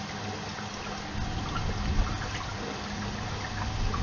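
Water from a garden hose running steadily into a trough as it fills.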